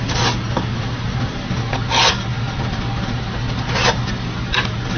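Pencil drawn across the paper back of a drywall patch piece, marking cutting lines: about five short strokes spread through, the strongest about two seconds in, over a steady low hum.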